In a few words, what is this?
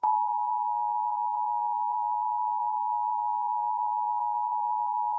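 EAS alert tones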